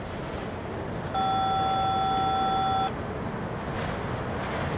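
Rumble of a long CSX freight train's cars rolling past. A steady beep-like tone of several pitches sounds for under two seconds around the middle.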